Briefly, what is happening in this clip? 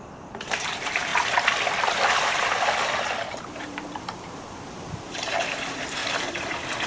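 Vinegar poured from a jug into a shallow plastic tub over a cast iron skillet, in two pours.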